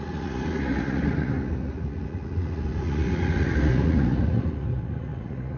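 Road traffic: motor vehicles passing close by on the road, a rumble of engine and tyres that swells twice, first about a second in, then louder about three and a half seconds in, before fading.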